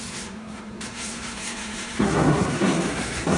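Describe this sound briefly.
Steel drawer faces being hand sanded with fine wet sandpaper: a steady rubbing over a low hum.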